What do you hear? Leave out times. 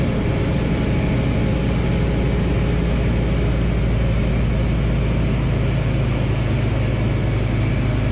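Pipistrel Virus light aircraft's Rotax 912 flat-four engine and propeller droning steadily, heard inside the cockpit.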